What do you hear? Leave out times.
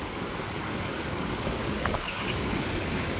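Rushing water of a forest creek or waterfall, a steady hiss that grows gradually louder.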